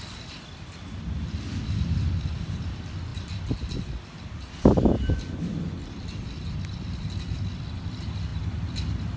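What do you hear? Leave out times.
Outdoor ambience at night.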